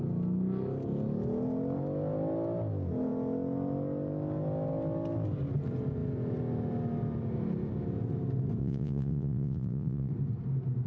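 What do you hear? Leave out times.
Tuned BMW 340i's turbocharged inline-six accelerating hard, heard from inside the cabin.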